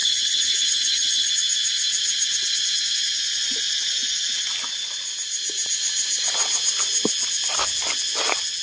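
Steady, high-pitched, fast-pulsing insect chorus shrilling in a dry forest. A few faint crackles come near the end.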